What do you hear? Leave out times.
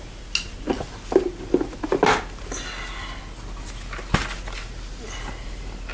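Scattered light clicks and knocks of hand tools and a plastic scooter body panel as the last screw comes out and the cover is worked free.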